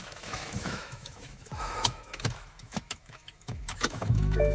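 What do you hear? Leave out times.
BMW X5 driver's door clunking open and shut with knocks and clicks as someone climbs in.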